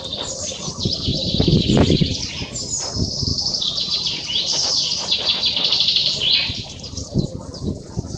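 Small birds singing: a fast, continuous run of high chirps and trills. A few low rumbling thumps, the loudest about one and a half seconds in.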